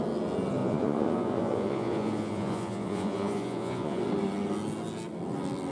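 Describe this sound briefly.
Several 150cc four-stroke underbone race motorcycles running at high revs together, their overlapping engine notes rising and falling as the riders shift and brake through the corners.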